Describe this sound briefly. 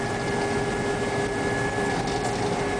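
New Holland TR95 combine running steadily under load while cutting and threshing wheat: a constant engine and machinery drone with a steady high whine over it.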